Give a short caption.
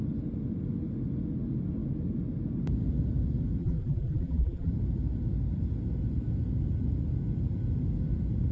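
Steady cabin noise of a jet airliner heard from a window seat: a low engine and airflow rumble.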